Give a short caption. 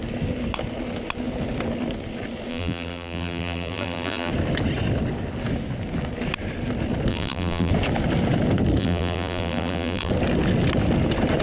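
Ibis Mojo mountain bike descending a dry dirt singletrack: steady tyre rumble and wind buffeting on the microphone, swelling and easing with speed, broken by frequent sharp clicks and rattles from the bike over bumps.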